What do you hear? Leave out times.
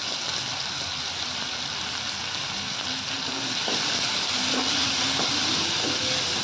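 Chopped onions and garlic sizzling in hot mustard oil in a kadhai while being sautéed, stirred with a metal spatula that clicks and scrapes against the pan now and then.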